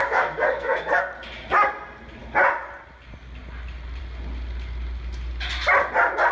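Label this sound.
dog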